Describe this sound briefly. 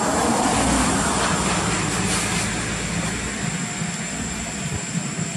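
Outdoor ambient noise.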